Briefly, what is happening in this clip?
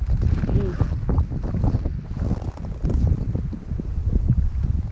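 Wind buffeting the microphone in a heavy, uneven low rumble, with footsteps crunching in snow.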